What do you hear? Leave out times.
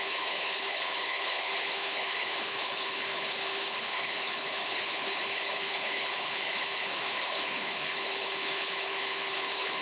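Corded hand-held electric paddle mixer running steadily in a bucket of paint, its motor giving a constant whine over a whirring hum while it stirs paint thinned with water.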